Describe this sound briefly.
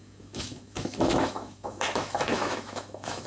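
Cross-stitch fabric and project materials being handled and set aside: a run of irregular rustling and scraping.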